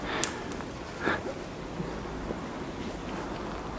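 Footsteps rustling and crunching through dry leaf litter and dead twigs on a forest floor. There are two slightly louder rustles, about half a second and just over a second in.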